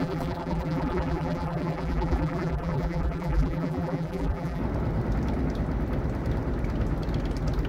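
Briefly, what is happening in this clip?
Electrolux Turbo Capacidade Premium 13 kg (LM13Q) top-load washer spinning its basket in the spin between wash and rinse.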